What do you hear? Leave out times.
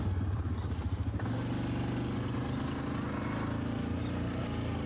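Quad bike (ATV) engine running hard under load, heard close from a camera mounted on the machine, its revs rising and falling with the throttle, with several brief lifts off the gas.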